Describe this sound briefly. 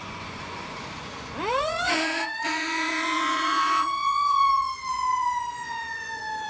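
Fire engine responding with a mechanical siren: after a steady low engine rumble.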